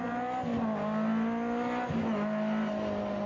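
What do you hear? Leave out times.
Historic rally car engines at full throttle on a tarmac stage, the revs climbing and dropping again and again through gear changes and braking.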